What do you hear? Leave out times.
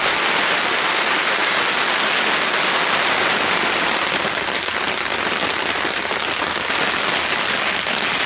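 Heavy summer downpour.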